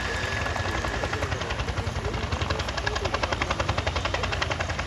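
Bell 212 helicopter's two-blade main rotor beating in a fast, steady pulse of about ten blade slaps a second, getting louder in the middle, as the helicopter comes in to land.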